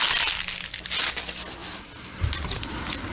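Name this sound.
card pack wrapper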